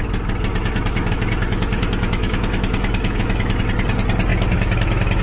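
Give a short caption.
Fishing boat's generator engine catching abruptly and running loud.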